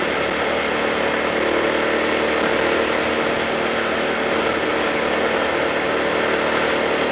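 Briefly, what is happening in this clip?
Motorcycle engine running under way.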